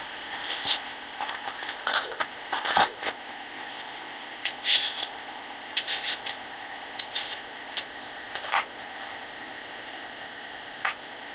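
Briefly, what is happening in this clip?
Vegetable prep: scattered sharp taps and knocks of vegetables and utensils on a bamboo cutting board.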